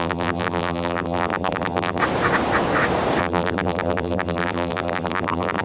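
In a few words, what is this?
goose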